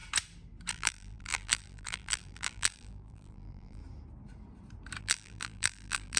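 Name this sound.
mortise lock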